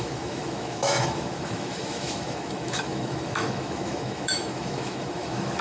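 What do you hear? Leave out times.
Steel spoon clinking against a bowl while stirring jelly powder into just-poured boiling water to dissolve it. A handful of sharp, ringing clinks.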